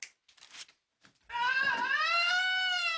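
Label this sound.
voice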